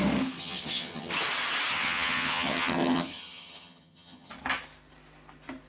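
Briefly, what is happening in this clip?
Power drill with a 3/8-inch bit boring drainage holes through the bottom of a garbage can.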